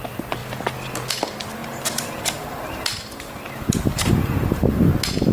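A few sharp snaps, a second or two apart, from a spring-powered Double Eagle P169 airsoft pistol being fired at targets. In the second half a louder low rushing noise comes in and drops away shortly before the end.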